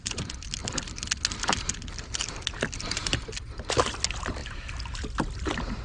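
Water lapping and slapping around a jet ski's hull, with many small irregular knocks and clicks over a steady low wind rumble on the microphone.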